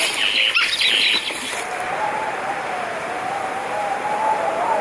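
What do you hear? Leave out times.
Woodland birds chirping and singing, quick repeated calls throughout.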